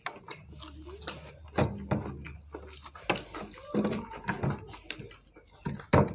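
Eating rice and chicken curry by hand: irregular wet chewing and lip-smacking clicks, with fingers squishing and mixing rice on plates.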